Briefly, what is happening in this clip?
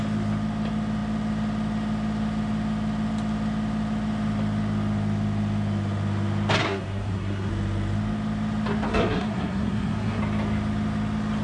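Bobcat E32 mini excavator's diesel engine running steadily under hydraulic load, its note dipping briefly a couple of times as the arm works. Over it, scattered sharp knocks and clatter as the steel bucket pries stones out of a stone retaining wall and they fall.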